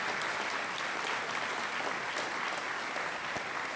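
Steady applause from an audience, many hands clapping together.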